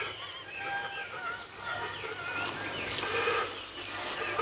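A man sobbing and wailing in grief, his crying voice wavering and breaking.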